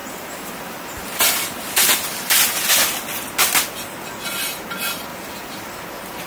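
Fired clay plates knocking and clinking against each other and the wood as they are handled: a quick run of sharp knocks starting about a second in, then two fainter clinks with a short ceramic ring.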